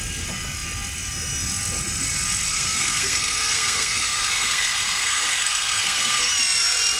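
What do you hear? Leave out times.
Cordless drill coupled to a sea-fishing reel, whirring steadily as it winds a fish up from about 100 m deep.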